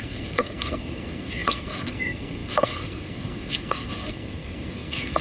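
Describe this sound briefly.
Broad-bladed knife slicing carrots and tomatoes on a wooden cutting board: irregular sharp knocks of the blade meeting the board, sometimes a few in quick succession. Faint short bird chirps are heard between the cuts.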